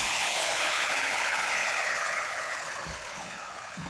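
Circular saw motor spinning down after the trigger is released, its whine falling steadily in pitch and fading over about three seconds. A brief loud burst comes near the end.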